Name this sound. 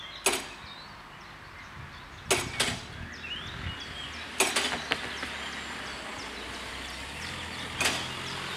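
crossing bell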